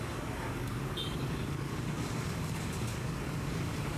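Steady street traffic noise with a low engine hum. A brief high beep sounds about a second in.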